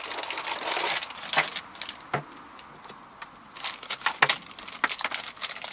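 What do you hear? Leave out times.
Hands rummaging in a plastic cool box, with irregular knocks and clatter, and a plastic bag rustling as it is handled and opened.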